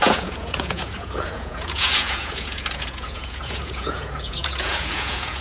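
A flock of pigeons feeding on grain scattered on a dirt coop floor: scattered clicks of pecking and shuffling feet, with a few short rustles of wings and grain.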